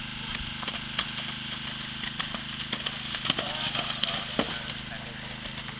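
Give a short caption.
A steady low engine-like hum runs throughout.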